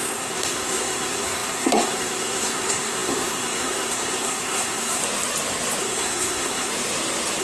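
Hands squeezing and kneading a ball of wet clay paste in a bowl: soft wet squishing, with scattered small clicks and one louder wet click about one and a half seconds in.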